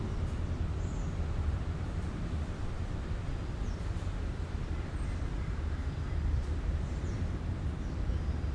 Cra., Medellín, Belén, Medellín, Antioquia, Colombia - Parqueadero
A simple vista parece un simple lugar donde se dejan estacionados los autos, más conocido como “parqueadero”. La verdad tiene un significado mucho más especial, los vehículos suelen ser los frutos del esfuerzo de sus dueños, símbolo de que continuar luchando a pesarde las adversidades tiene un gran valor, tanto es así que merecen un lugar especial donde ser custodiados con los mejores cuidados